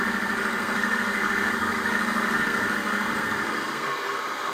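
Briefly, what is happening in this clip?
Benchtop milling machine (Sieg SX3.5 DZP) running.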